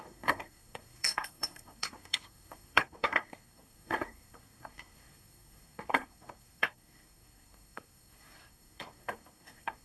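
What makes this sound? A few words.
dishes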